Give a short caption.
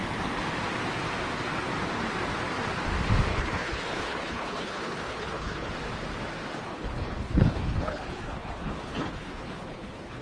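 Small river rushing through a sluice: a loud, steady hiss of flowing water. Wind buffets the microphone in occasional low thumps.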